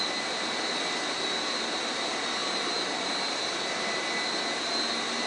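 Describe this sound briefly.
Kawashima RA-X screw-type compost turner running, a steady mechanical whine over a hum.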